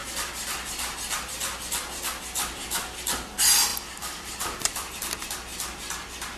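Chef's knife slicing rolled bok choy leaves into thin strips on a cutting board: a steady run of chopping strokes, about three a second, with one louder, longer stroke about three seconds in.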